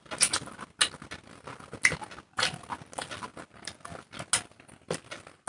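Soft close-up eating sounds: fingers mixing rice and chicken curry on a steel plate and chewing, an irregular string of small clicks and wet smacks, the loudest near the end.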